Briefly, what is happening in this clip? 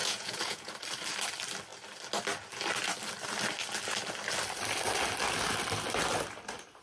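Plastic packaging crinkling and crackling with sharp snaps as a plastic mailing bag is torn open and plastic wrap is pulled off a box.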